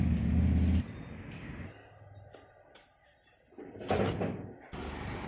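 Steel trowel scraping and patting wet cement mortar onto the top of a brick pillar, in short irregular strokes; the loudest scrape comes about four seconds in.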